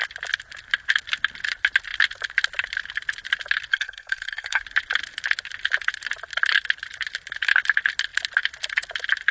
Gáldar, Gran Canaria, underwater calm
hydrophones in the calm creek
Gáldar, Las Palmas, Spain, 25 January, 16:30